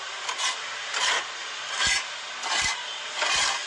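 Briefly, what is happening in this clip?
Scraping and rubbing on the rusty sheet metal and burners of a gas furnace during cleaning, over a steady hiss.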